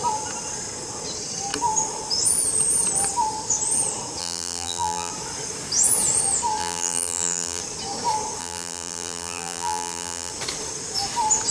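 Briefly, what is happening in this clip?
Forest birdsong over a steady high insect drone.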